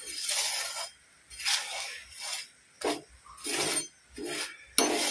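A flat spatula scraping and rubbing over a flatbread on a tawa, in about seven short, soft strokes as ghee is spread around its edges.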